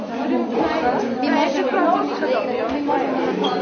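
A crowd of young women chattering, many voices talking over one another at once.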